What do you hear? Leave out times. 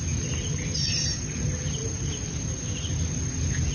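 A steady high-pitched insect chorus over a low, even rumble.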